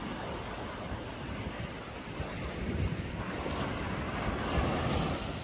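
Surf breaking and washing up a sandy beach, swelling to a louder wash about four and a half seconds in, with wind buffeting the microphone.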